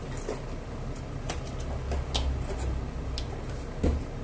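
A few light clicks and taps as a broth carton and other kitchen things are handled at the hob, with one louder knock about four seconds in as something is set down.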